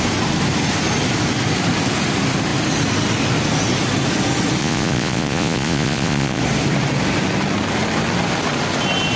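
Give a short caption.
Heavy rain pouring down on a waterlogged road with traffic, a steady hiss of rain and wet tyres over the low hum of running engines.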